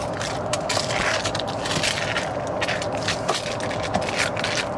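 Slotted spatula scraping baked meatballs off aluminium foil on a baking tray, a run of irregular scrapes with the foil crinkling and crackling: the meatballs are stuck to the foil.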